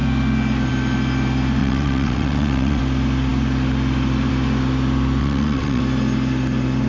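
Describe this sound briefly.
Kubota LX2610 compact tractor's three-cylinder diesel engine running steadily as the root rake grapple pushes into the ground.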